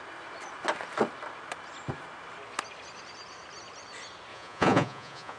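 Bags and a cloth bundle being handled on a car's rear deck: a few sharp clicks and taps, then one louder brief rustling thump about four and a half seconds in, over a faint steady background hiss.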